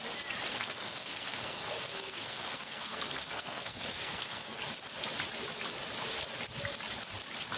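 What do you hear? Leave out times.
Heavy rain falling steadily, a dense patter of drops on wet stone and splashing into flowing muddy water.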